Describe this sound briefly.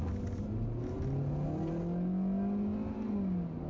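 The 2014 Hyundai Accent's 1.6-litre direct-injection four-cylinder engine accelerating, heard from inside the cabin. Its pitch climbs steadily.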